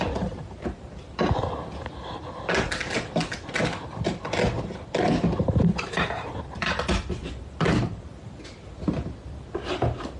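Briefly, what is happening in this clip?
Plastic Distress Oxide ink pad cases being handled: lids snapped on and off and the pads set down on the table, giving a string of irregular clicks and knocks.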